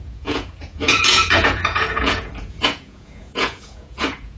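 A person eating a mouthful of soondae soup off chopsticks: a short slurp about a second in, then a run of wet chewing smacks.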